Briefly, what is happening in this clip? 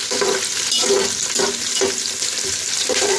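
Sliced onions and whole garlic cloves sizzling in oil in a pressure cooker, frying to a light brown, while a metal spoon stirs them, scraping and clinking against the pot again and again.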